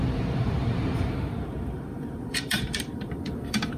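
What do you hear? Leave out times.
Scattered light clicks and taps of small metal parts, screws and a steel valve-body plate, being handled and set in place during a transmission mechatronic unit reassembly.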